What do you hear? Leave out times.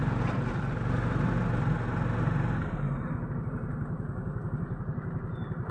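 Motorcycle tricycle's engine running at a steady pace while riding, with wind and road rush over it.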